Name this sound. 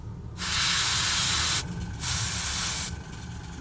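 airbrush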